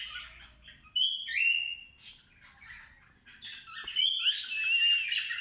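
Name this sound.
cockatiel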